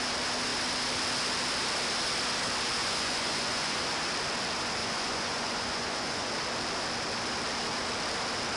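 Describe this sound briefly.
Electric motor and APC 5.5×4 propeller of a Sky Surfer RC plane in flight, heard from a camera on board: a steady drone with a high whine over loud, rushing airflow noise, very loud throughout.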